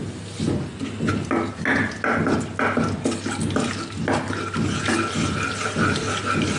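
A spatula scraping and knocking against a metal kadai while stirring turmeric into hot oil. A quick run of sharp clacks and scrapes comes in the first half.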